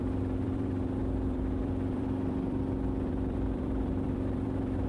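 Enstrom helicopter's engine and rotor droning steadily in the cabin, with an even hum of several fixed tones and no change in pitch or level, as the aircraft descends into a low approach.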